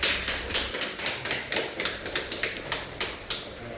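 A quick, even run of sharp clicks, about five a second, that fades away towards the end.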